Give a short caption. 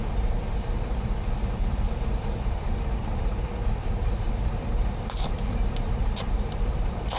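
Stick (shielded metal arc) welding on a 630 mm steel pipe joint.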